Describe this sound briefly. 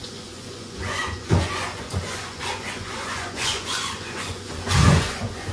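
Light knocks, clatter and rustling of things being handled and cleaned at a kitchen sink.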